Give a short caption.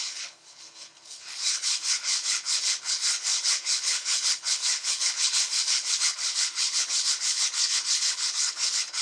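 Wood being sanded by hand with a round 80-grit mesh abrasive disc on an old chair's leg and bent wooden back, with rubbing, scratchy strokes. A few short bursts come first.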